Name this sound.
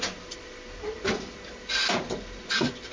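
handling noise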